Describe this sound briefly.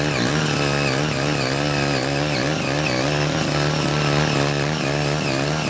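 Small engine of a CY80 foldable mini tiller running steadily at working speed while its eight rotary blades till unworked soil. The engine note wavers slightly up and down as the blades take the load.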